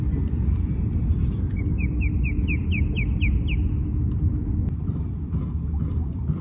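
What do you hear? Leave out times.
Steady low rumble and hum of a small sailboat under way on an electric trolling motor.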